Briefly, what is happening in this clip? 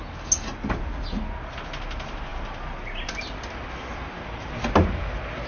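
Irregular knocks, taps and scrapes of hand-tool demolition work on wooden boards.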